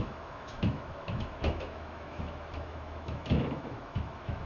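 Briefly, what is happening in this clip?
Irregular knocks and clicks, well over a dozen, some with a dull thud, over a low steady hum.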